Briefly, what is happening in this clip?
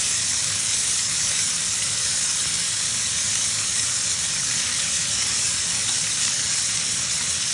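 Rib-eye steak sizzling steadily in foaming butter with garlic in a frying pan, while a spoon bastes it and clicks lightly against the pan a few times.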